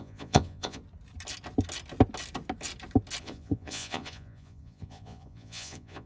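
Small socket ratchet clicking in quick, irregular runs as it winds in the anti-roll bar bush clamp bolt, drawing the bracket down. The clicks thin out over the last few seconds.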